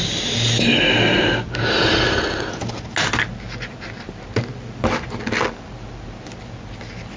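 Two breathy exhales close by, then a sharp plastic click about three seconds in and a few softer clicks and taps as the black plastic shell parts of a remote car key are handled.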